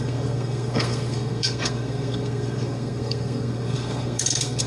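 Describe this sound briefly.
Socket ratchet (13 mm socket) snugging up exhaust bracket bolts: a few clinks.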